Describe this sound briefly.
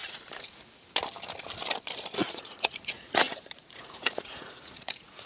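Split firewood sticks clattering and knocking against each other as they are handled and laid out on the ground, in many irregular sharp clacks.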